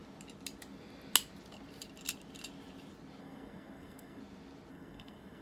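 Hard plastic parts of a small Transformers Cyberverse Optimus Prime action figure clicking and snapping as it is transformed by hand: a few short, scattered clicks, the sharpest about a second in, over a faint steady hum.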